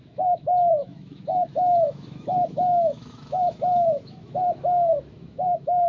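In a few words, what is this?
dove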